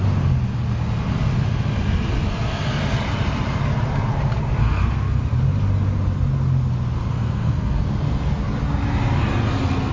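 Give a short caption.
Toyota 4Runner's exhaust through a newly fitted MagnaFlow aftermarket muffler, a low, throaty rumble heard from inside the cabin with the windows down while the truck drives at low revs, swelling and easing as the throttle changes.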